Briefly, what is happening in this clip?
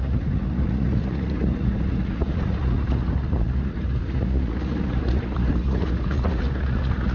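Wind buffeting the camera microphone over the steady rumble of mountain bike tyres rolling down a rocky dirt trail, with scattered clicks and rattles from the bike.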